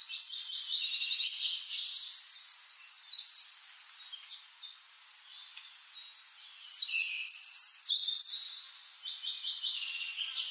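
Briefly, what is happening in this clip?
Songbirds singing.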